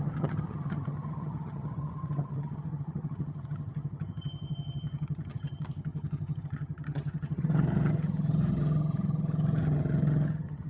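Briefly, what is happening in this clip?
Small motorcycle engine running while riding.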